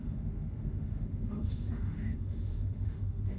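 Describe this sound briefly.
Steady low rumble of a car's tyre and engine noise heard from inside the moving car's cabin, with faint voices now and then.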